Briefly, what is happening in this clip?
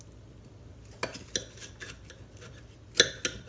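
Kitchen knife cutting hardened nougat bars in a glass baking dish: a string of short, sharp knocks and clicks as the blade chops down and strikes the dish, in irregular clusters with brief pauses.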